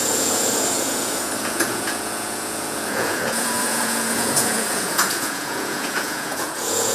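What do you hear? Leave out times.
Industrial sewing machine running in stretches of stitching with a steady motor hum.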